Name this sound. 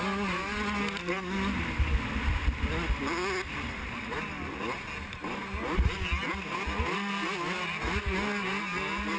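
dirt bike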